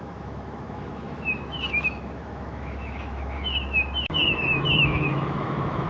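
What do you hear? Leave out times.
Grey-headed bullfinch calling.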